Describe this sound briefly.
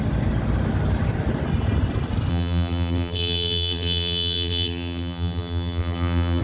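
Busy city road traffic heard from a moving vehicle: a steady engine and road rumble.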